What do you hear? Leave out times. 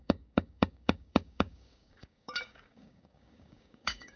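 A baby's short wavering cry.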